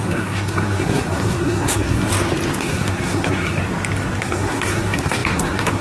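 A cat chewing and gnawing on an electric toothbrush head, with soft scattered clicks and crunches of teeth on the bristles. Under them runs a faint steady low hum.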